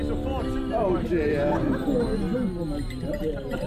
This is the sound of the Kennet Morris Men performing a one man jig at the Goring Heath Almshouses as part of their May Morning celebrations. This Morris side have been performing here for sixty years.